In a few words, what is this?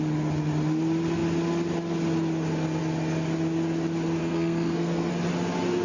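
snowmobile engine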